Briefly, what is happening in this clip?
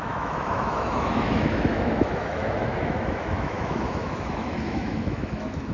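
Wind buffeting the microphone with a steady low rumble.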